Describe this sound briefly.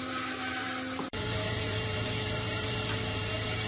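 Woodshop jointer running as a thick board is pushed along its table.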